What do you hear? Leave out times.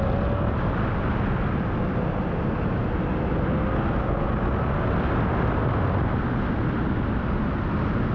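Motorcycle engine running at road speed under heavy wind rush over the microphone. The engine note climbs several times as the rider rolls on the throttle.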